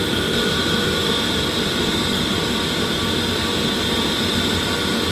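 A steady whooshing drone with a few faint steady tones running through it, unchanging throughout: a constant machine or airflow noise.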